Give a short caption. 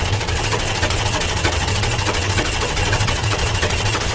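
Aultman-Taylor tractor's four-cylinder engine running steadily with an even mechanical clatter.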